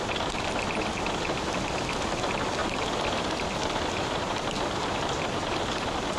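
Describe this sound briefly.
Water falling and spattering steadily: an even hiss of many small drops.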